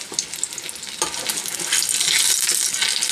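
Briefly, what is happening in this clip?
Food frying in hot oil in a pan.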